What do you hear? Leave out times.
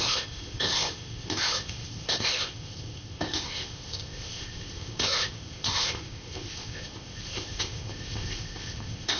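Julienned carrots and mushrooms sizzling in oil in a wok as a spatula stir-fries them, each stroke scraping the pan.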